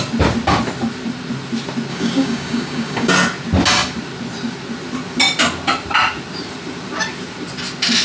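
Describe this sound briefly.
Kitchen dishes and utensils being handled, with scattered sharp clinks and knocks, about a dozen spread irregularly through the stretch.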